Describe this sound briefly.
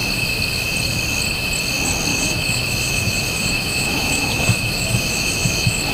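Night insects, crickets among them, calling in a chorus of several steady high trills.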